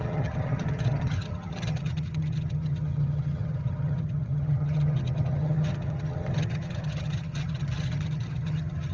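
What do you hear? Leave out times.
Honda Civic's four-cylinder engine heard from inside the cabin while lapping a race track.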